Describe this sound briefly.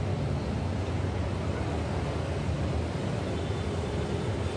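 Steady rumble of road traffic passing below.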